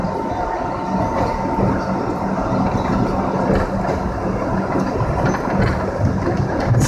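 R62A subway train running through a tunnel: a steady rumble of steel wheels on rail with a low hum and irregular clicks over the rail joints. A short, sharp hiss comes near the end.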